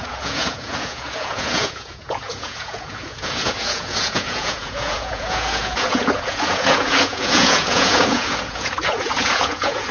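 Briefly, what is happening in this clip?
Water trickling and splashing, an uneven rushing noise that drops away briefly a few times.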